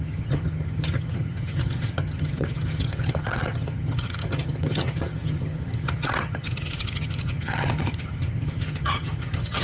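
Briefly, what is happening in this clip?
Scattered kitchen handling noises: a spoon scraping and clicking against containers, and short rustles and scrapes, over a steady low hum.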